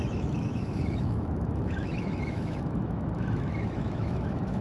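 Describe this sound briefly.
Steady low rumble of wind and river current on the boat.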